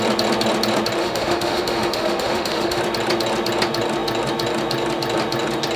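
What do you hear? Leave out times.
Singer electric sewing machine running steadily, sewing a straight stitch through quilt fabric with a rapid, even needle rhythm.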